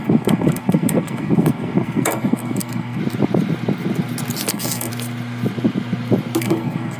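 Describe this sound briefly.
Quick light clicks and taps of small hard parts and tools being handled, as in phone repair work.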